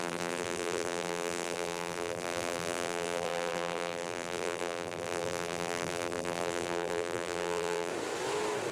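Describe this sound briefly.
Many fullsize demolition derby cars' engines running and revving together, their pitch rising and falling over and over.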